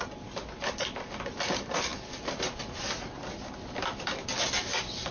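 Cardboard window box being handled and opened at its bottom flap, with irregular crinkles and clicks of card and plastic packaging.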